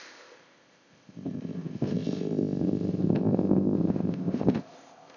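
Handling noise on a handheld phone microphone: loud rubbing and rumbling for about three and a half seconds as the phone is moved through the car's cabin, stopping abruptly. A faint steady hum lies underneath.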